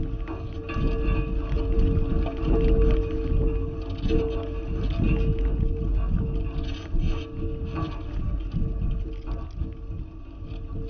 contact mic recording of a water trough on the South Dorset Ridgeway. SDRLP project supported by HLF and Dorset AONB.
Dorset, UK, August 2014